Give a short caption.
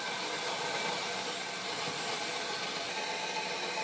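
A few knocks and clicks of the wood block being handled.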